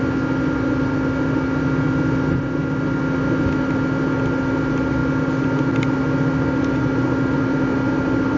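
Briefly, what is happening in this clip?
Hitachi Seiki Hitec-Turn 20S II CNC lathe running under power: a steady machine hum with a few steady whining tones.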